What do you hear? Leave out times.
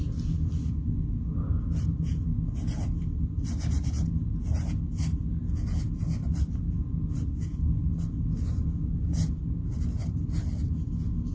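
Felt-tip marker writing numbers on a lined paper notepad: the tip scratches in short, irregular strokes over a steady low hum.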